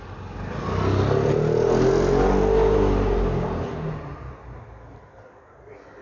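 A road vehicle passing by: it swells up to its loudest about two seconds in, then fades away over the next few seconds, its engine note dropping slightly in pitch as it goes.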